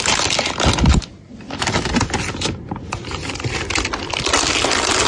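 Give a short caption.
Clear plastic flower sleeves around potted orchids crinkling as they are handled.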